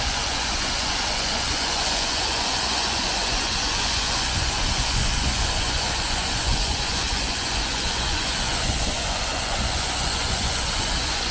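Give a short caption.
Fountain jets splashing steadily into a round stone basin: a continuous rushing hiss of falling water, over a low rumble.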